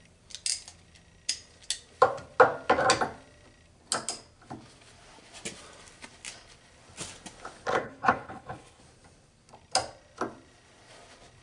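Irregular metal clicks, clinks and scrapes of DeWalt Knipex-style adjustable pliers being set and clamped onto the head of a grade 8 bolt held in a bench vise. The jaws struggle to bite the hard bolt as it is turned.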